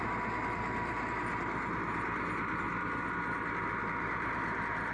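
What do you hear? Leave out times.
Crawler bulldozer's diesel engine running loud and steady under heavy load as its blade pushes a mound of earth, its firing beat even throughout.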